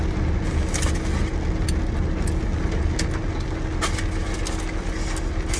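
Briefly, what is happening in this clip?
Takeout food being handled and eaten: scattered light clicks and crinkles of a plastic container and paper wrapping over a steady low hum in the car cabin.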